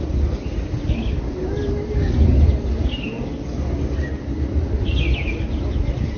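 Wind rumbling on the microphone, with a few short bird chirps scattered through it.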